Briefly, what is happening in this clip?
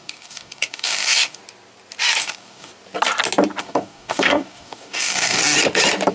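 Cordless drill handled while a bit is changed in its chuck.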